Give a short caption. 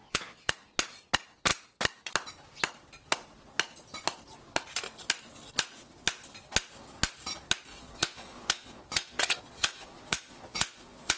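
Hammers striking a red-hot steel blade forged from a chainsaw on a small post anvil.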